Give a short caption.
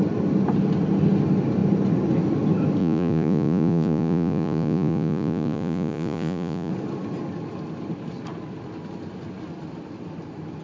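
Airbus A340-600 jet noise heard inside the cabin during the landing rollout.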